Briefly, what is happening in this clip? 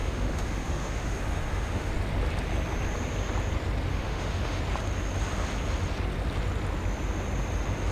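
Outdoor waterside ambience made up of wind rumbling on the microphone and a steady background wash, with a few brief louder gusts.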